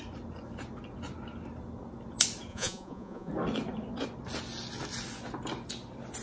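Water cooler glugging, pretty loud: air bubbling up into the inverted bottle as the water level drops, in a burst about three and a half seconds in. A few sharp clicks of eating come before it.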